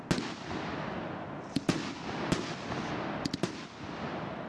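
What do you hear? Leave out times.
Multi-shot consumer fireworks cake (the C9011 Imperatorsky) firing: irregular sharp bangs of shots and bursting shells over a continuous crackling hiss.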